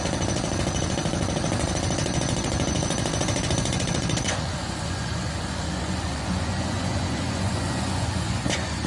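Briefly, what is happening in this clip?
Crawler-mounted drilling rig's percussive hammer pounding rapidly into gravel ground, over the running engine and air.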